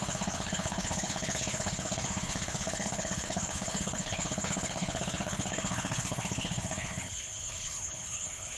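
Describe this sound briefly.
A small engine running steadily with a fast, even beat.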